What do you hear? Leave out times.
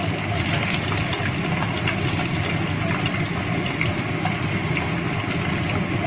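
Chicken wings deep-frying in hot oil in a saucepan: a steady sizzle dotted with small crackles.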